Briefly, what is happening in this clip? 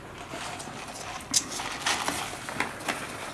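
Paper food wrapper crinkling and rustling as it is handled, in spells with quieter gaps.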